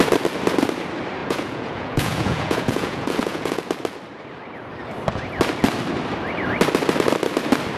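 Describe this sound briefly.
Aerial fireworks display.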